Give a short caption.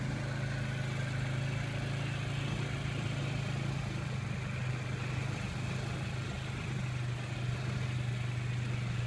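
Off-road vehicle's engine running at steady throttle while it rides a dirt trail.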